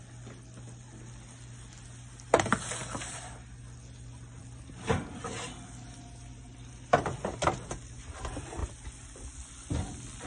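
Metal baking pan, hot from the oven, clunking and scraping as it is handled and set down on the stovetop. There are a few sharp knocks, the loudest about two and a half seconds in, over a steady low hum.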